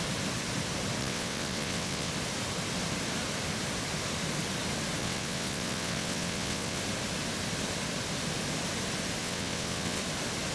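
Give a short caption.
A flood-swollen river pouring over a low dam and churning in the white water below: a steady rushing of water with no let-up.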